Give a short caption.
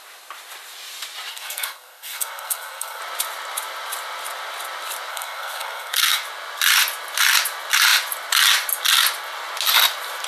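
Small wire whisk and ingredients clinking in a stainless steel bowl while an egg, grated cheese and seasoning filling is mixed.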